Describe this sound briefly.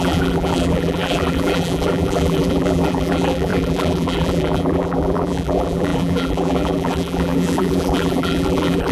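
Steam-hauled train running along, heard from a carriage window: a steady rumble and rush of the moving coaches with repeated clicks of the wheels over the rails.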